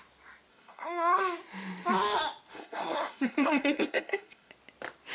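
Baby babbling: several wavering, pitched vocal sounds, with a quick run of repeated syllables about the middle. A short breathy burst comes near the end.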